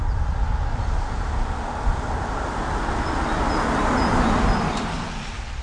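2013 Jaguar XF 2.2 D, with its four-cylinder diesel, driving past at speed. The engine and tyre noise swells to a peak about three and a half seconds in as the car goes by, then fades away.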